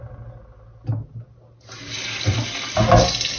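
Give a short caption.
Kitchen tap running into a stainless-steel sink, filling a glass sprouting jar with water.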